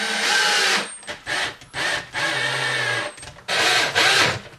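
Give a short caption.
Cordless drill driver driving screws into plywood to fix concealed-hinge mounting plates to a cabinet wall. The motor whines in a series of runs.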